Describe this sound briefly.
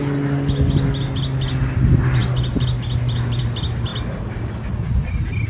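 Outdoor field ambience.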